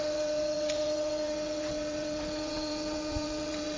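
Pulse motor-generator with a 24-pole rotor running steadily at about 1500 RPM under a 3-watt load, giving a steady electrical hum.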